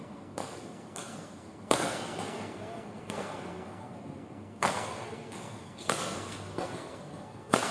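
Badminton rackets striking a shuttlecock in a doubles rally: about nine sharp cracks, irregularly spaced half a second to a second and a half apart, each echoing briefly in a large hall.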